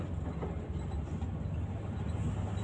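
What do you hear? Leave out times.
Intercity coach's engine and road noise heard from inside the cabin at the front while driving, a steady low drone with light rattles.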